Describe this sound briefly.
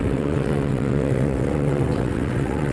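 Steady low rumble of engine and traffic noise.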